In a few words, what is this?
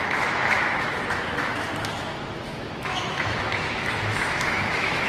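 applause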